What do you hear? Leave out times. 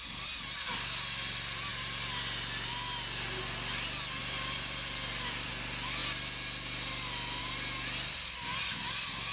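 Hydraulic ICS diamond chainsaw cutting through a concrete wall. Its whine wavers up and down in pitch as the chain loads and unloads in the cut, over a steady low drone that shifts a few times.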